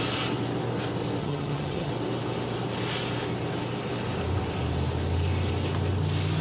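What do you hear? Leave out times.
Water from a garden hose pouring over a person and spattering onto the grass, over a steady machine hum.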